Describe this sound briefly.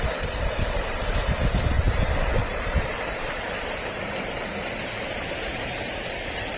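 Wind buffeting the microphone over a steady rushing outdoor noise.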